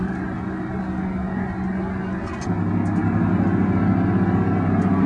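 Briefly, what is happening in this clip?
A motor engine running steadily.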